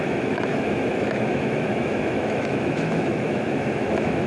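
R142 subway train running past a station platform: a steady rumble of wheels and motors on the rails, with a couple of sharp clicks about a second and a second in.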